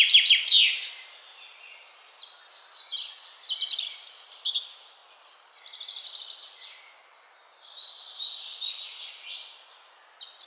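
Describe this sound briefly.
Birdsong ambience: several birds chirping and trilling over a faint steady outdoor hiss.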